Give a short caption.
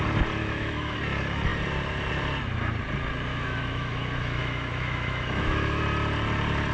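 Suzuki King Quad 750 ATV's single-cylinder engine running while riding, its pitch rising and falling again and again with the throttle.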